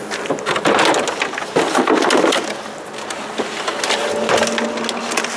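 Knocking and clattering as a large gas-powered RC car, an HPI Baja 5SC, is grabbed and lifted out of a hatchback's boot, its body and wheels bumping the boot. The clatter comes in bursts, about half a second in, around one and a half to two seconds in, and again near four and five seconds in.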